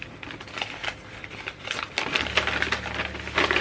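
Tissue paper rustling and crinkling as a wrapped book is unwrapped by hand, in a quick run of small crackles that gets busier in the second half.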